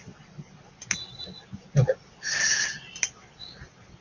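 A few faint computer mouse clicks, spread out, with a short hiss about two and a half seconds in.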